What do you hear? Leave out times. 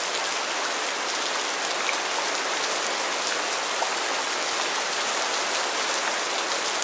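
Steady rain ambience: an even hiss of rain falling on a surface, with faint scattered drop ticks.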